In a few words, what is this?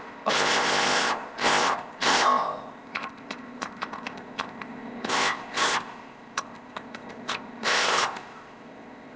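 impact wrench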